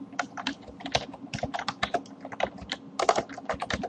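Typing on a computer keyboard: quick, irregular keystrokes, several a second, as a file name is entered in a save dialog.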